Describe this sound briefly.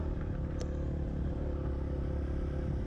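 Honda CRF230F dirt bike's single-cylinder four-stroke engine running steadily while riding singletrack.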